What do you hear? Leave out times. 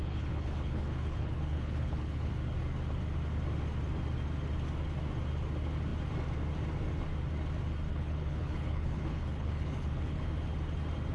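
Heavy diesel truck running steadily: a constant low engine drone with road and cab noise, unchanging throughout.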